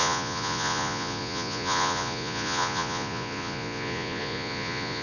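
Steam wand of a Briel ES62AF espresso machine hissing steadily into a pitcher of milk with its tip near the surface, injecting air to stretch the milk: the foam level is rising.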